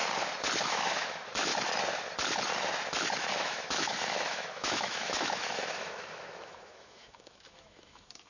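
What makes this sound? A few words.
rifle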